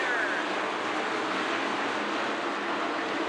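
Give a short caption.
A pack of dirt-track sport modified race cars running at race speed, their engines rising and falling in pitch as they work through the turns, over a steady wash of engine noise from the field.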